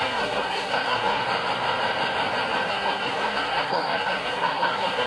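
O scale model circus train running along the layout track: a steady, even running noise with no breaks.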